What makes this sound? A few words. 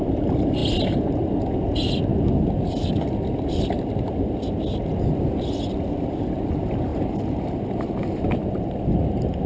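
fly line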